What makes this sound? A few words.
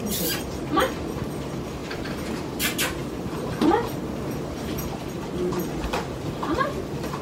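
pet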